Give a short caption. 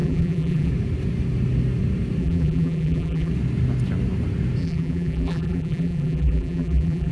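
Airliner cabin noise.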